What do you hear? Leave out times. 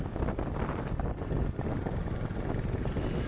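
Wind rushing over the microphone of a moving motorcycle, with a steady low rumble underneath.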